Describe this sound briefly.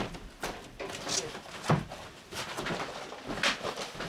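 Cardboard boxes and papers being handled and shifted: rustling with scattered sharp knocks and thuds.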